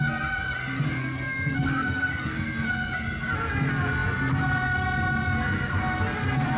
集應廟停車場, 景美, Taipei City - SoundMap20121128-1